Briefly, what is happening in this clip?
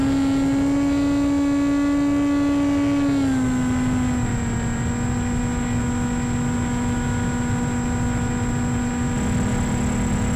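Electric motor and propeller of an AXN foam RC plane, heard from an onboard camera in flight.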